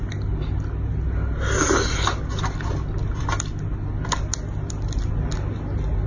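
Cooked crab being pulled apart by hand: many small sharp clicks and cracks of shell, with a longer crunching tear about two seconds in and another near the end. A steady low hum runs underneath.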